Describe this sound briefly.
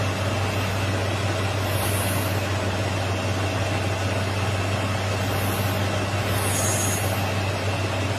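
Heavy diesel truck engine idling steadily, its air brake system still building pressure.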